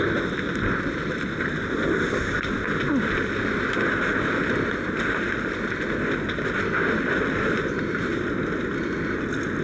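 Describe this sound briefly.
Fire hose stream spraying water into a burning building: a steady rushing hiss of water and fire, with a few sharp pops scattered through it.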